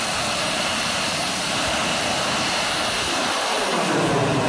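A bang fai, a large homemade black-powder rocket, blasting off and burning as it climbs, with a loud, steady rushing roar from its motor. About three seconds in, the roar's tone sweeps down and back up as the rocket rises away.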